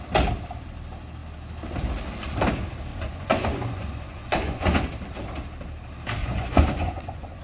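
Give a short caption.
Recycling truck with a Curotto-Can automated arm.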